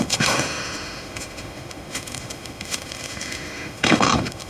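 Chef's knife cutting an onion on a wooden cutting board: scattered sharp knocks of the blade on the board, with a louder cluster of strikes about four seconds in.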